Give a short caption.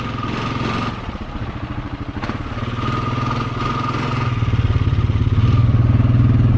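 Honda ATV engine running while riding.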